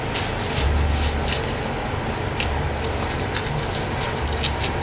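Eating sounds from mouth and hands working seafood boil: a scattered run of short, sharp wet clicks and smacks while chewing.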